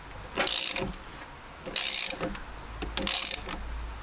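Socket ratchet clicking in four short bursts as it is swung back and forth, undoing engine mount bolts.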